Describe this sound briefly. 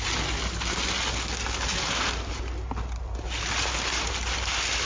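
Dry, flattened silage corn stalks and leaves crackling and rustling in irregular bursts as they are grabbed, bent and pulled by hand.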